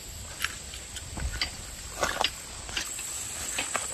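Footsteps walking along a narrow dirt trail through tall grass and weeds, with grass brushing against the walker: irregular light steps and rustles.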